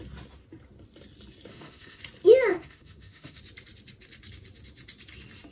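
Manual toothbrush scrubbing a child's teeth: faint, quick, scratchy brushing strokes. One short voiced sound breaks in about two seconds in.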